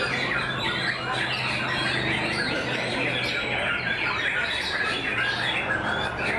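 White-rumped shamas (murai batu) singing in competition: a dense, continuous mass of overlapping whistles and chattering phrases from several birds at once. A low steady hum runs underneath and fades out near the end.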